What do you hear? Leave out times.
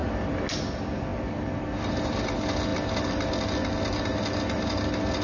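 Metal lathe running with a steady gear whine while a cutting tool turns down the scratched outside of a hydraulic cylinder piston.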